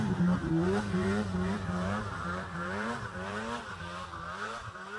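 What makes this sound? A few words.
snowmobile engine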